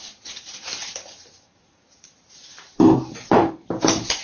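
Scissors snipping through EVA foam: faint cutting and rustling at first, then a few sharp metallic clicks of the blades closing, starting about three seconds in.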